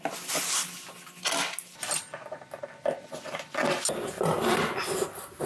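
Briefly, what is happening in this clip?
Handling noise as plywood clamp jaws and a threaded steel rod with nuts are moved and set down on a wooden workbench: scattered wooden knocks and light metal clicks.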